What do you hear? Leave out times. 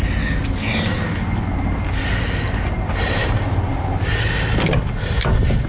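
1999 Toyota Surf's engine idling, a steady low rumble through a loud exhaust that may need repairing.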